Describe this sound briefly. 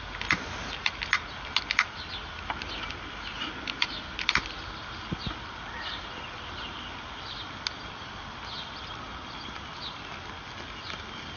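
Outdoor background with birds calling.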